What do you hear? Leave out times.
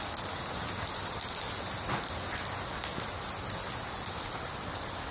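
Rain ambience.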